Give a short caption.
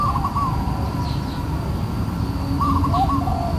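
A bird calling over and over.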